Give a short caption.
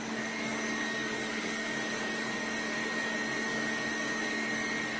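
Xylem centrifugal pumps and their electric motors running in the pump room: a steady mechanical whine with several held high tones over a low hum.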